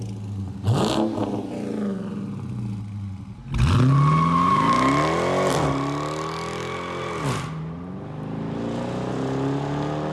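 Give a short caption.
2017 Dodge Charger R/T Daytona's 5.7-litre Hemi V8 through its active performance exhaust.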